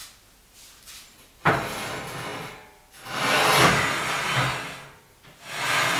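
Hand-made sheet-metal motorcycle gas tank being handled on a bare frame: a sharp knock about one and a half seconds in, then two longer scraping rubs of the tank against the frame tubes.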